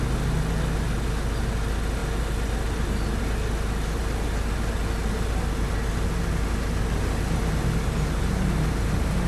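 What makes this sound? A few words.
diesel engine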